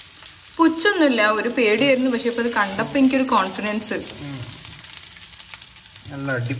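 Food sizzling as it fries in a pan, with a person's voice rising over it, drawn out and wavering like singing or humming, from about half a second in for some three seconds and again near the end.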